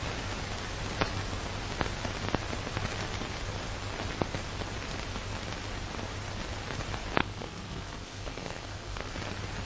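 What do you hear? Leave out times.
Steady hiss with scattered faint clicks and crackles over a low hum: the noise of an old archival film soundtrack, with no battle sounds heard.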